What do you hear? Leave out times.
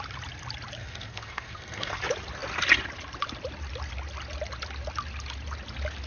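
Spring water trickling and running over gravel at the foot of a retaining wall.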